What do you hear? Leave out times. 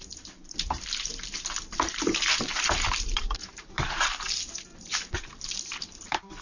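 Chopsticks mixing noodles through thick black bean sauce in a ceramic bowl: a dense run of wet, sticky squelches and sharp little clicks.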